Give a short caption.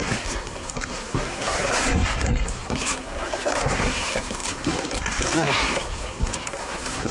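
Oars rowing an Intex Seahawk II inflatable boat.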